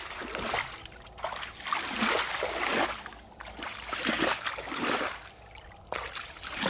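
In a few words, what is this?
footsteps in mud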